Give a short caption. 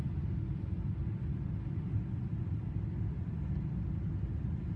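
Airliner cabin noise in flight: the jet engines and rushing air make a steady, loud low rumble.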